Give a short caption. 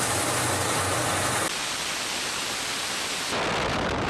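In-flight aircraft noise.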